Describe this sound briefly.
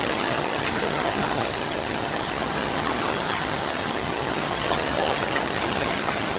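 Beach ambience: a steady wash of small waves on a sandy shore, with faint voices of beachgoers now and then.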